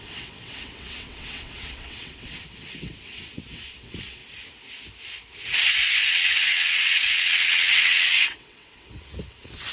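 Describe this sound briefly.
Hawkins Contura pressure cooker venting steam at its pressure regulator weight.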